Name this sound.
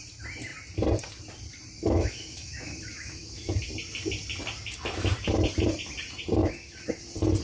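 pig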